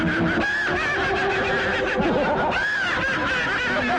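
Many voices cackling with laughter at once, overlapping one another, over a steady low tone.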